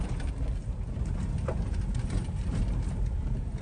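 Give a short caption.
Cabin noise of a moving vehicle on the road: a steady low rumble with frequent short rattles and knocks.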